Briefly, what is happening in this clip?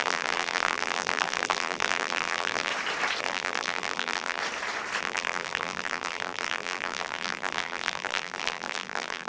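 Audience applauding.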